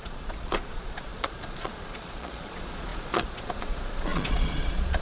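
Scattered light clicks and knocks of a hand groping deep in a car's engine bay among hoses, wiring and metal brackets. A low rumble sets in near the end.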